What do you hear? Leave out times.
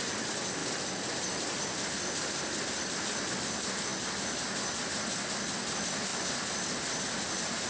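Jacquard rapier loom weaving at speed: a loud, steady, fast mechanical clatter that runs without a break.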